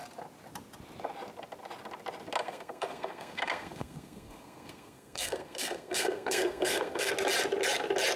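Hand ratchet wrench clicking steadily, about five clicks a second, as fender bolts on a motorcycle's front fork are run in loosely. It starts about five seconds in, after a few faint taps and rattles of parts being handled.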